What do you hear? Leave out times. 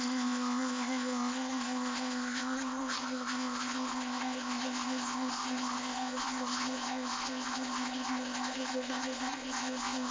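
Selecline stick blender running steadily, whipping a coconut-oil body balm mixture in a plastic bowl.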